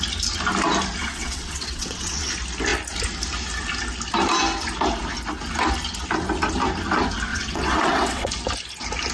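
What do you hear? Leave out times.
Tap water running and splashing onto plastic fan parts in a sink as they are rinsed and turned by hand under the stream, with uneven surges of splashing.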